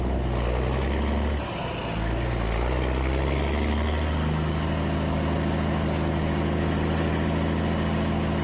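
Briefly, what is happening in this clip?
Kenworth T800 semi truck's diesel engine pulling a loaded lowboy, running loud, its pitch climbing and dropping back several times as it shifts through the gears.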